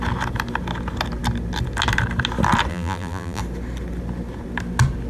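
Light plastic handling noises from a Slime Elite heavy-duty tire inflator as a part is stowed back in its storage compartment: scattered small clicks and rattles, a denser patch about one and a half seconds in, and two sharp clicks near the end.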